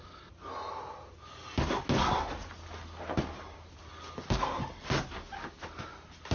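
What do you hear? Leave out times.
Gloved punches and kicks thudding into a hanging heavy punching bag, in irregular bursts of two or three quick strikes with pauses between, and hard breathing between the strikes.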